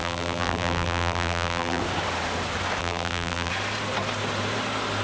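Off-road 4x4 engine idling steadily under a constant hiss of rain, the revs rising just before the end.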